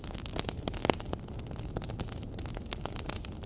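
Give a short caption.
Fire burning: a steady rushing noise with frequent, irregular sharp crackles and pops.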